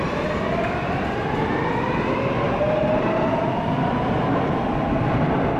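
Traction motors of an 8000-series first-batch Line 8 metro train, driven by a GEC Alsthom GTO-VVVF inverter, whining as the train accelerates away from the platform. Several tones climb steadily in pitch over the rumble of the cars on the rails.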